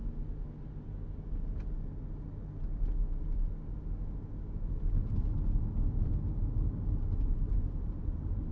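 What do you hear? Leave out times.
A car driving on a city road.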